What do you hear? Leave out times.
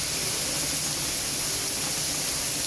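Heavy rain pouring down steadily, an even rushing hiss of a downpour on pavement and trees.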